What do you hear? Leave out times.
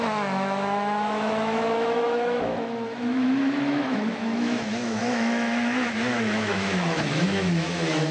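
Opel rally cars' four-cylinder engines revving hard one after another, the pitch climbing and dropping again and again through gear changes and lifts for the bends.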